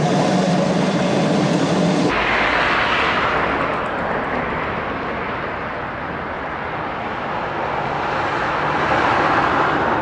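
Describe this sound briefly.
Electric trams running.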